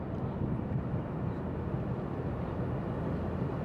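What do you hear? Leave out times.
Steady low rumble of distant road traffic on elevated freeways.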